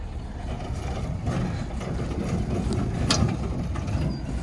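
Wrecked box van being dragged on a chain over rough dirt: clattering and rattling from the loose body and chain over a low vehicle rumble, growing louder, with a sharp clank about three seconds in.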